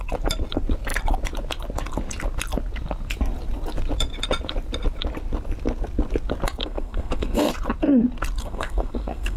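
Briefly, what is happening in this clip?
Close-up mouth sounds of a person eating spaghetti: chewing, with many quick wet clicks and crunches.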